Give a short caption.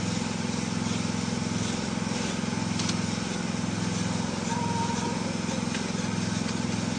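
Steady low machine hum with a faint hiss, broken by three short sharp clicks.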